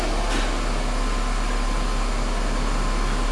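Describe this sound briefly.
Fiat car idling, heard from inside the cabin: a steady low hum.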